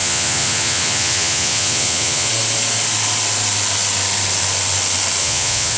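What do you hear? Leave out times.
Ford 1.3 four-cylinder petrol engine running, heard close up in the engine bay: it idles, sags briefly.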